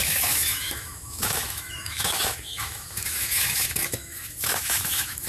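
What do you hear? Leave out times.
Freshly cut bamboo shoots being picked up and set down on a woven plastic sack: irregular knocks as the shoots bump together, with the sack rustling and crinkling.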